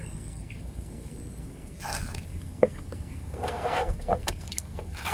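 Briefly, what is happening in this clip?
Bilge water being bailed out of a small boat with a cut-off plastic jug: several separate scoops, the jug scraping along the boat's bottom, and splashes as the water is thrown out.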